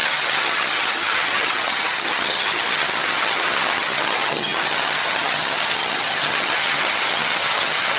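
Shallow spring-fed stream rushing and splashing over rocks in a steady, unbroken rush of water.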